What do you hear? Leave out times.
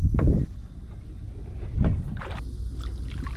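Irregular splashes and knocks in shallow marsh water over a steady low rumble.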